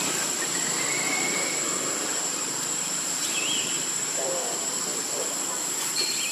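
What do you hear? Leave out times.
Forest ambience: a steady, high-pitched insect drone over a hiss, with short bird chirps and a slurred whistle a few times.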